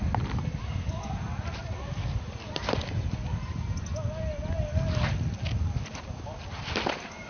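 Three sharp smacks a few seconds apart: a baseball striking a catcher's mitt and protective gear as he blocks balls thrown in the dirt.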